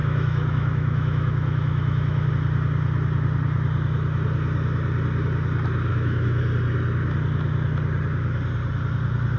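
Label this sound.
fire engine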